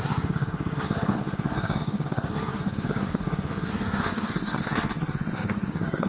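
Small engine-driven water pump rated at 150 gallons per minute, running steadily throttled down to about a quarter throttle, with a fast, even firing pulse.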